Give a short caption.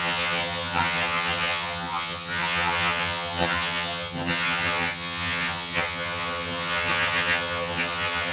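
Kitchen tap running steadily into a stainless steel sink while hands rub and swish bunches of garlic chives under the stream, with small irregular splashes.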